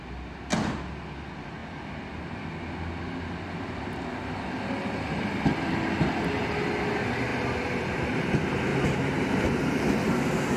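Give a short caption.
EN57 electric multiple unit pulling away from a platform, its running sound growing steadily louder as it gets under way.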